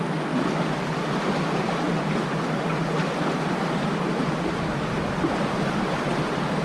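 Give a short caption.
River water flowing and lapping against a stone bank, a steady, even rush of water.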